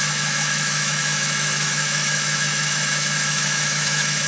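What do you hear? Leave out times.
Metal lathe running steadily with a constant hum while a parting tool cuts off a small piece of round stock.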